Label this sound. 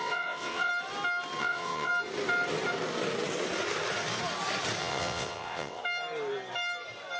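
horn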